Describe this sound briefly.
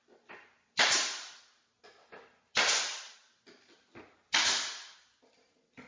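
Bostitch nail gun firing nails through stained wood crown molding to fasten it at the ceiling.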